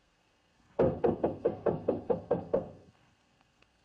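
Rapid, hard knocking on a door: about nine blows in under two seconds, starting about a second in.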